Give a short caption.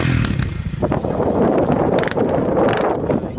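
Yamaha Raptor 660 quad bike's single-cylinder four-stroke engine revving up and down as it is ridden across soft ground some way off, with wind buffeting the microphone.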